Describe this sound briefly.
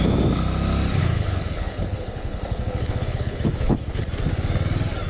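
Motorcycle engine running on a rough dirt track, its revs rising and falling at times.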